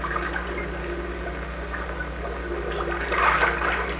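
Bath water splashing lightly in a bathtub, louder splashing and gurgling near the end, over a steady low hum.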